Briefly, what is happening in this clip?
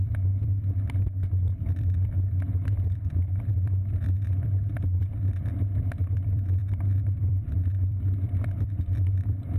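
Loud, steady low rumble of wind and road vibration on a bicycle seat-post-mounted GoPro Hero 2 as the bike rolls along a concrete path.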